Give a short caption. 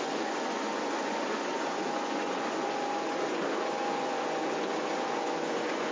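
Thundercraft Nuova 220 motorboat's engine running steadily under a haze of wash and hull noise.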